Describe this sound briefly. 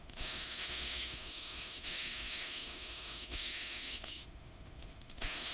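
Three-armed fidget spinner with metal bearings whirring as a steady airy hiss, flicked into spin and stopped short several times, with clicks of handling in between.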